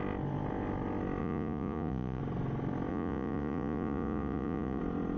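Motorcycle engine running steadily as it is ridden, its note shifting a few times.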